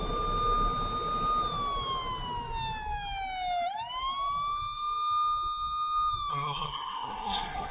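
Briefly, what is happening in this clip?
Emergency-vehicle siren in a slow wail.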